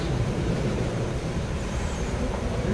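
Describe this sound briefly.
Steady low rumble with a thin hiss over it: background room noise, with no distinct events.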